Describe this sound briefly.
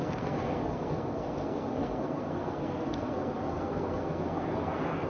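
Steady road noise inside a vehicle's cabin while driving on a snow-covered highway: tyres, engine and wind blend into one even rumble. A few faint ticks sound over it.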